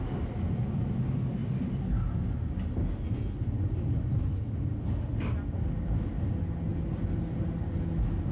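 Passenger train running, heard from inside the carriage: a steady, loud low rumble of wheels on the rails. It cuts off suddenly near the end.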